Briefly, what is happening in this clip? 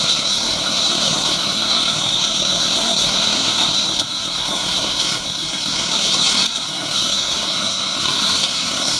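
Off-road motorcycle engines running at riding speed, among them a Honda CRF250X's single-cylinder four-stroke, with a steady rush of wind over the microphone. The engine pitch shifts a few times early on as the throttle changes.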